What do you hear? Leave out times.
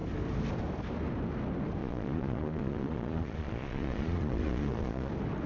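Heavy wind noise on the camera microphone over a Yamaha Ténéré 700's 689 cc parallel-twin engine, the bike being ridden along a dirt track.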